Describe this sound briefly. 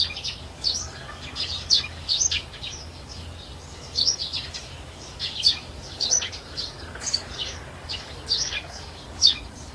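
Small birds chirping faintly.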